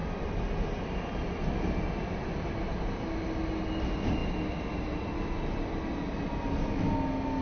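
Hankyu electric train running on the rails with a steady rumble. Faint thin whines slide slowly down in pitch through it, as the train slows.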